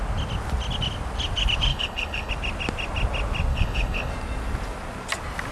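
A bird calling: a rapid run of short, high notes, about six a second, lasting about four seconds, over a low wind rumble. Two sharp clicks near the end.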